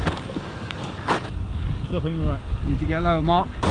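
A voice calling out faintly twice, briefly about two seconds in and again near the end, with a couple of light knocks before it.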